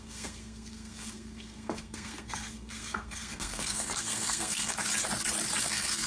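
Water poured into rapid-set joint compound powder in a metal pan, then the wet mud stirred with a wooden stick: squelching and scraping with small clicks against the pan, growing louder and busier from about three and a half seconds in.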